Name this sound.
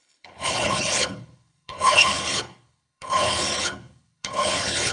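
file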